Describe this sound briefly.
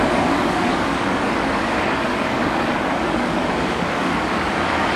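ICE high-speed train rolling past, a steady rushing of wheels on rails with a low steady hum that slowly eases as the train goes by.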